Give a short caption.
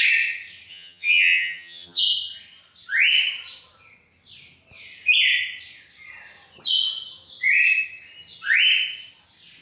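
Red-cowled cardinal (galo-de-campina) singing.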